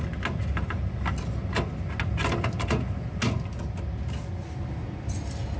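Clicks and knocks of a circuit card being slid and seated into the card cage of a Simplex 2001 fire alarm panel, with one sharper knock about three and a half seconds in, over a low steady hum.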